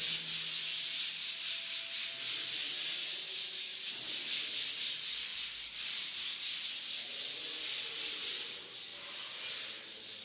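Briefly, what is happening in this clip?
Sandpaper scraping by hand over dried wall putty, two people sanding at once in quick back-and-forth strokes, smoothing the putty coat level before primer and paint.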